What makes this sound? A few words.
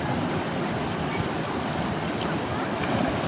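river water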